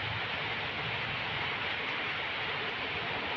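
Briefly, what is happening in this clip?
Cyclone storm wind: a loud, steady rush through trees, with gusts buffeting the microphone in low rumbling swells.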